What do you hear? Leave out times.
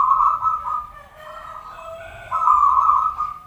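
Zebra dove (perkutut) singing: a run of short, rolling coos at one pitch, given in phrases with brief pauses between them.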